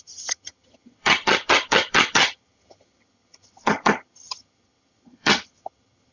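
Sharp taps and knocks from trading cards and foil packs being handled on a tabletop: a quick run of about six taps, then two close together and one more, after a brief rustle at the start.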